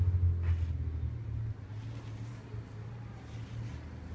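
A motor vehicle passing on the road close by: a low engine and road rumble, loudest in the first second and easing off after.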